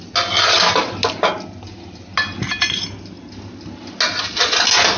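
Clattering and scraping of a metal oven tray and a glass plate as baked cheese toasts are lifted off the tray and set down. There is a cluster of scrapes and knocks near the start, a single sharp clink around the middle, and another cluster near the end.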